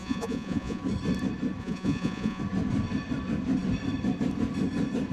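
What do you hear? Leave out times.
Strasburg Rail Road #90, a Baldwin 2-10-0 steam locomotive, working up close with its exhaust and running gear growing louder as it approaches.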